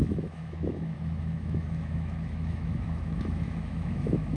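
Small passenger ferry's engine running with a steady low drone, with wind gusting on the microphone.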